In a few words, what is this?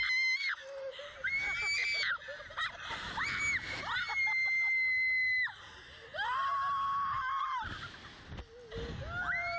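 screaming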